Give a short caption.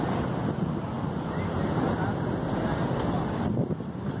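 Steady rushing wind noise on the microphone as it moves along the path, with faint voices of people passing.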